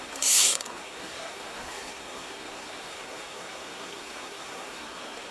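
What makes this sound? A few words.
fly reel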